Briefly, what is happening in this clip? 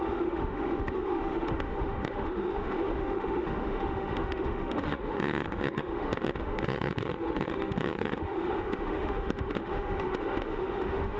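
Steady rushing wind and road noise on a camera riding on a moving road bicycle, with scattered small knocks from bumps in the road.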